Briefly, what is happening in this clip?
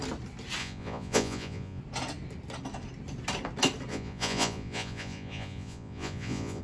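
Scattered clicks and knocks of a motorcycle top box being handled and fitted onto its mounting bracket.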